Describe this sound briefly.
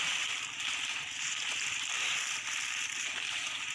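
Dry leaf litter and brittle twigs crunching and rustling under footsteps, with dry leafy branches brushing and crackling as they are pushed aside. The crackle is continuous.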